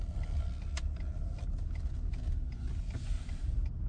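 Vehicle driving, heard from inside the cabin: a steady low road and engine rumble with a few faint clicks, and a brief rush of hiss about three seconds in.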